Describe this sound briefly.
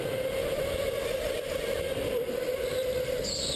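Indoor go-kart's motor running at speed, heard from onboard as a steady whine that drifts slightly up in pitch, over rumbling wind and track noise.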